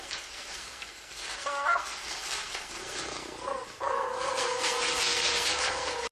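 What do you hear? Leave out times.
Long drawn-out animal calls, each held at a steady pitch.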